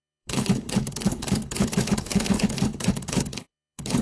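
Typewriter keys striking in a quick run of clicks, about six a second, for about three seconds. After a short pause comes a brief final burst of strokes.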